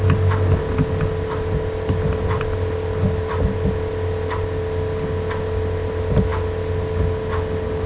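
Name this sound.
mouse click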